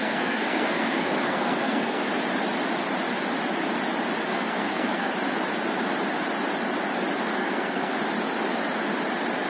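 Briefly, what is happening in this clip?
Shallow, fast mountain river rushing over stones and boulders: a steady, even roar of white water.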